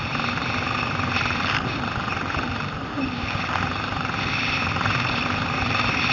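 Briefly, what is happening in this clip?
Jet ski engine running under way over choppy water, with a few sharp knocks.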